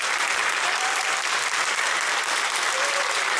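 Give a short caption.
Audience applauding, starting all at once and holding steady.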